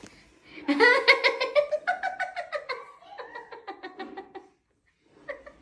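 A person laughing: a long run of quick, even 'ha-ha' pulses that fall in pitch, then cut off abruptly near the end.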